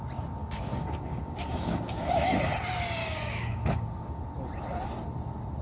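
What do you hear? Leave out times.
Electric RC monster truck (Arrma Nero) driving over dirt, its brushless motor whining.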